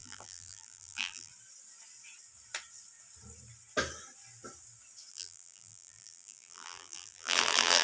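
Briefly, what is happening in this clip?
Egg masala cooking in an open pot.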